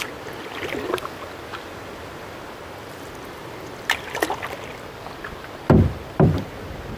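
Canoe being paddled on calm water: quiet paddle dips and drips with a few sharp clicks, and two louder thumps about six seconds in.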